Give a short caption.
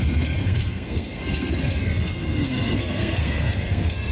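Double-stack container cars of a Canadian Pacific freight train rolling past over a level crossing, a steady rumble with repeated sharp wheel clicks over the rail joints.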